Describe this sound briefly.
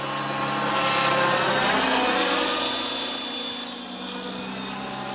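Align T-Rex 600E Pro electric RC helicopter in flight, its rotors and motor giving a steady whine whose pitch and loudness sweep up and down as it passes.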